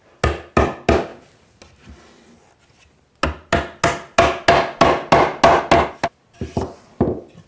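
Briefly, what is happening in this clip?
A mallet knocking plywood drawer parts together at their dovetail joints for a test fit.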